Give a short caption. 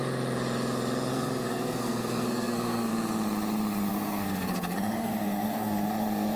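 John Deere pulling tractor's diesel engine running flat out under heavy load as it drags a weight-transfer sled.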